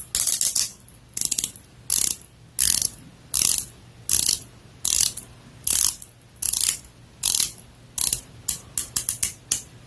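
Prometheus Poseidon's 120-click uni-directional dive bezel being turned by hand in short pushes: a sharp ratcheting click burst about every 0.7 s, the bursts coming quicker and shorter near the end.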